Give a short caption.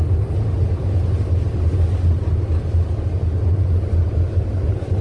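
Steady low drone of a loaded diesel truck under way, engine and road noise heard from inside the cab, with no change in pace.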